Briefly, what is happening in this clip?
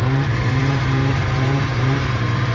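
Snowmobile engine idling steadily.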